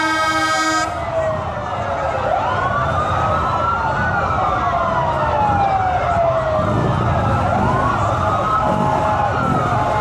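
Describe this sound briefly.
Several police sirens wailing, overlapping, each sweeping slowly up and down in pitch.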